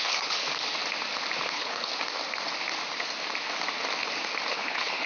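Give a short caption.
Audience applauding.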